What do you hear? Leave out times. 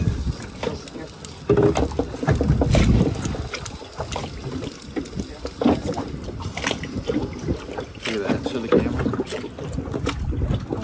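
Outdoor ambience on a small fishing boat at sea: a steady rumble of wind and water.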